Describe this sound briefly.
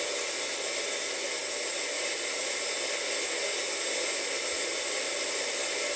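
Safety valve of the C12 66 steam tank locomotive blowing off while the engine stands, a steady hiss of escaping steam as it vents excess boiler pressure.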